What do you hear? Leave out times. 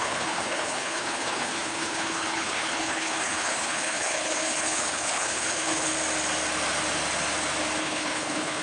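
Heavy diesel trucks grinding up a steep wet hill road under a steady, loud hiss.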